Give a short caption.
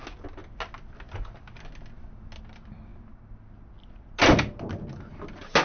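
Toy foam-dart blasters being fired and worked.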